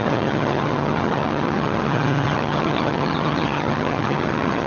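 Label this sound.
wind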